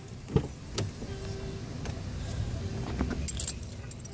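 A few sharp clicks and light metallic jingling over a steady low rumble.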